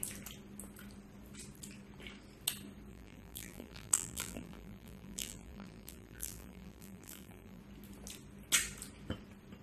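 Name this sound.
hand mixing food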